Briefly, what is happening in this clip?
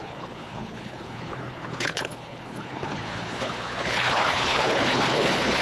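Ford Bronco driving a rocky creek-side trail, its engine running at low speed.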